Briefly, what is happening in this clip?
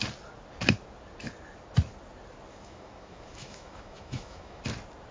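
A short-handled digging tool chopping into root-filled forest soil.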